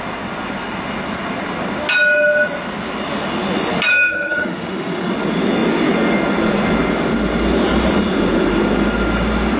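Alstom Citadis light-rail tram at a platform sounding two short chime tones about two seconds apart. About five and a half seconds in it pulls away, with a low rumble and rolling noise that grow as it gathers speed.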